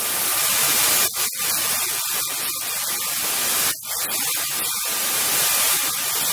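Steady hiss like static, heaviest in the high range, with a faint steady whine underneath.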